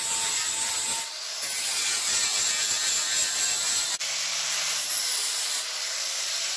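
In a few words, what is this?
angle grinder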